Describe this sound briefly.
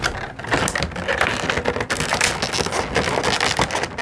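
Collectible figure's box and packaging being handled and opened close to the microphone.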